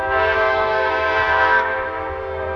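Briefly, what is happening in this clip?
Multi-chime air horn of the F40PHM-2C diesel-electric locomotive sounding the grade-crossing signal: two long blasts, one short and a final long one.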